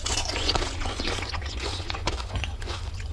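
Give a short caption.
Crunching and chewing of pani puri, crisp hollow fried puris filled with spiced water, eaten whole, in a dense run of short crackles and wet mouth sounds.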